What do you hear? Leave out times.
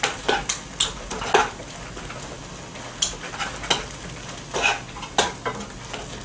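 Rice and potato-stew leftovers being stir-fried in a wok on a portable gas burner: utensils scraping and clicking irregularly against the pan over a faint sizzle.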